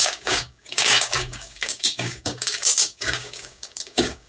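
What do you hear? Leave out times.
Hands kneading, squeezing and stretching a lump of thick slime, making wet clicks, pops and crackles as air pockets in it burst.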